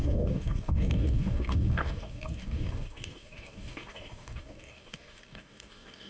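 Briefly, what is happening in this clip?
Underwater sound heard through a camera housing in the sea.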